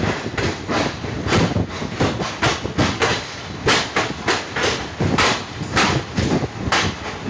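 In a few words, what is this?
train wheels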